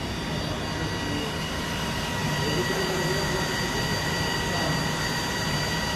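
Hot-air banner welding machine running: its blower hisses steadily with a high whine while the drive rollers feed a PVC banner hem past the hot-air nozzle. The sound grows a little louder about two seconds in.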